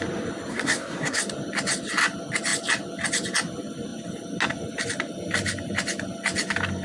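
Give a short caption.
Knife dicing a tomato on a plastic cutting board: rapid runs of sharp taps as the blade strikes the board, with some scraping.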